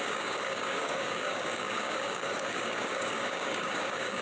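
Mantua 0-6-0T 'Little Six' HO model locomotive running forward on a roller test stand: a steady whir from its five-pole open-frame motor and gearing, with the drivers turning on the rollers.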